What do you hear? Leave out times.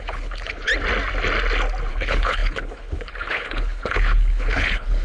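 Seawater splashing and sloshing around a surfboard as it is paddled by hand through the surf, with repeated strokes and splashes.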